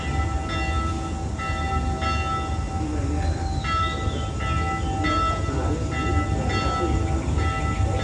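Church bell rung repeatedly, a fresh stroke about every three-quarters of a second with its ringing tones carrying over between strokes, above a steady low rumble.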